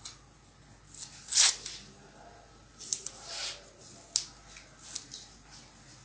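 Scattered short rustles and soft ticks of lace and fabric being handled, about half a dozen, the loudest a little under one and a half seconds in.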